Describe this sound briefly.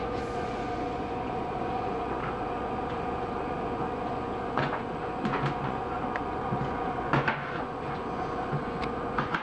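A steady, even hum under a handful of sharp knocks of a kitchen knife on a plastic cutting board as potato is cut.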